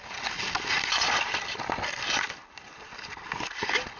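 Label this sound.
vegetation rustling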